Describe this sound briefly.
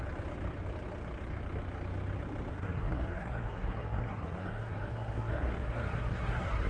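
Steady rushing roar of a swollen, silt-laden mountain river in flood, running fast and turbulent.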